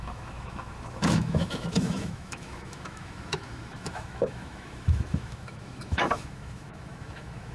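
A handful of sharp knocks and clunks at irregular intervals, the loudest about half a second in, over a faint low hum.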